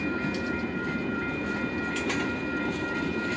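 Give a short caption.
Union Pacific mixed freight train's cars rolling past on the rails with a steady rumble.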